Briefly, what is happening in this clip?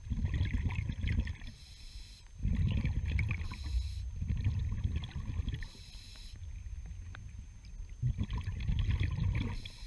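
Scuba diver breathing through a regulator, heard underwater.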